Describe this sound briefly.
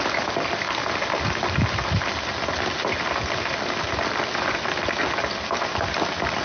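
Chicken wings deep-frying in hot oil in a pan: a steady sizzle with frequent small pops and crackles.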